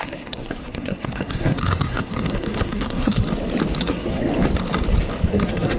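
Mountain bike being ridden over rough ground: a steady rumble of tyres with many irregular clicks and rattles from the bike, and wind buffeting the microphone.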